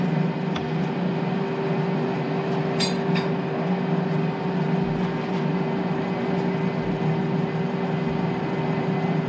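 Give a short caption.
Metal lathe running with a long Model T driveshaft spinning in the chuck, unsupported by a steady rest: a steady hum and whir.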